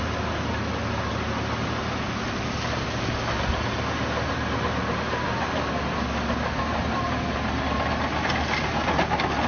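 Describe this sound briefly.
Diesel engine of heavy earthmoving machinery running steadily.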